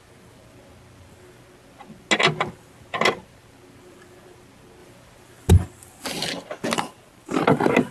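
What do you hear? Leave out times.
A wrench turning a nut on the bolt that cinches a mantle beam to a wooden 2x6: scattered metal clicks, knocks and scrapes in irregular bursts, with rustling handling noise.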